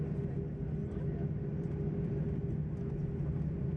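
Steady cabin noise of an Airbus A340-600 taxiing: a low rumble with a constant hum from its Rolls-Royce Trent 500 engines at idle.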